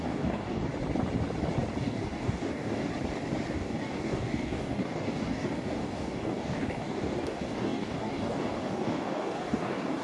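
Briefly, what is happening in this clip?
Atlantic surf breaking offshore in a steady rush, mixed with wind buffeting the microphone.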